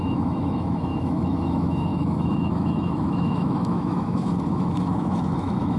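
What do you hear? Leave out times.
Rice combine harvester running steadily, a continuous low machine drone.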